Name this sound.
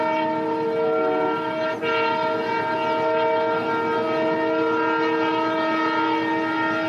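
train horn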